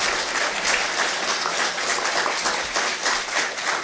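Audience applauding: many hands clapping together in a dense, steady patter of claps.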